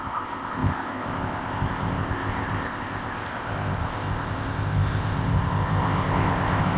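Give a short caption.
Road traffic at a street intersection: car engines and tyres going by, growing louder.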